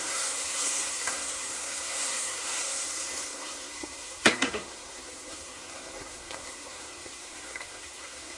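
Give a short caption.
Ground beef and onion frying in a skillet, sizzling as it is stirred with a wooden spatula.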